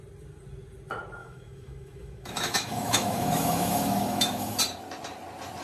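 Metal clinks and knocks from a steel screw-jack tire spreader being handled and set inside a tractor tire's bead: one clink about a second in, then a busier run of sharp clanks from about halfway through.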